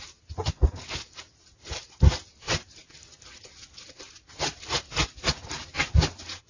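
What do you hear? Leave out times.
Hands stretching, squishing and pressing pink textured slime: irregular sticky pops and crackles.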